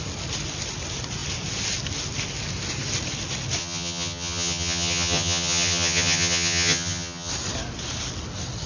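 Thin plastic bag crinkling and rustling as it is shaken and squeezed out by hand, loudest about five to six and a half seconds in.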